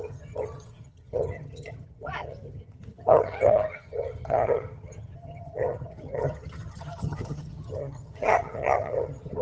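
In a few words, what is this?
dog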